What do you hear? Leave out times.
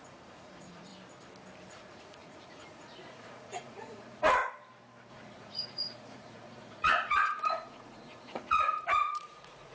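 Siberian husky puppies, about five weeks old, yipping and whimpering in short, high calls, about a dozen of them coming in small clusters.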